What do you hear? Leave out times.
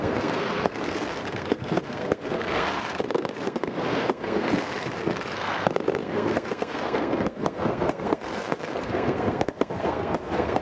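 Aerial fireworks bursting in a continuous run of sharp bangs and crackles, many in quick succession.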